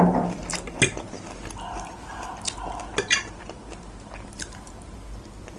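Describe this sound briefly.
Close-up mouth sounds of a person chewing and eating baked julienne, with sharp clicks here and there, among them a fork against the glass baking dish.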